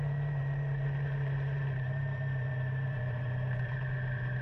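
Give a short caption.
Motorcycle engine pulling through the gears at road speed.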